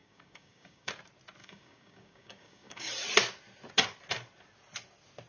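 Sliding-blade paper trimmer cutting a strip of cardstock: the blade runs down its track in a short scrape of about half a second that ends in a sharp click. Several lighter clicks and taps of the paper and trimmer being handled come before and after.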